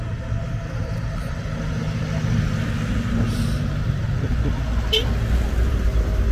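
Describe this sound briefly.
Classic cars driving past one after another, a steady low rumble of engines and tyres on the road.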